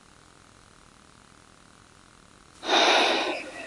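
A person lets out a held breath in one forceful rush through the nose about three seconds in, fading within a second: the release at the end of a breath retention (bandha). Before it there is only quiet room tone.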